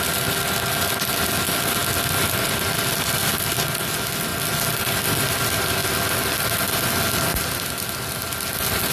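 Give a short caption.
Stick (electrode) arc welding with a 2 mm rod at about 60–70 amps on a small MultiPro Solid 125 A-ST IGBT inverter welder.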